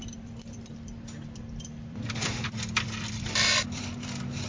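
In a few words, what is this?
metal tools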